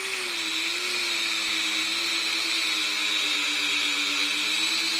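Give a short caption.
Electric angle grinder with a cutting disc slicing through a rubber off-road tyre.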